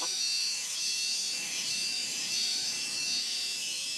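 Corded electric hair clippers running with a steady buzz while being passed over short hair to cut it down close to the scalp.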